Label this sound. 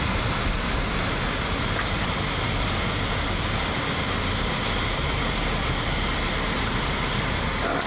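dog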